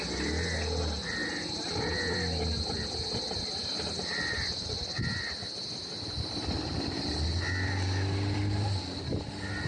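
Open-air shoreline ambience: short bird calls repeat every second or so over a steady high-pitched hiss, with a low hum that comes and goes.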